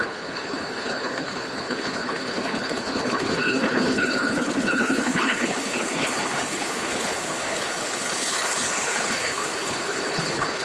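1:32-scale model train rolling past on its track, its wheels clicking over the rail joints, against the hum of a busy hall.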